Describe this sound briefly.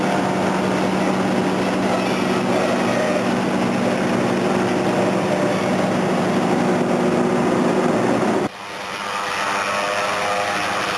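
John Deere self-propelled forage harvester with a Biopoplar felling header working under load: a steady, loud din of engine and cutting gear as it cuts and chips standing poplar stems.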